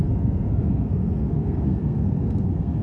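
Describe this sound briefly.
Jet airliner cabin noise after takeoff: a steady, deep rush of engine and airflow noise heard inside the passenger cabin, unchanging throughout.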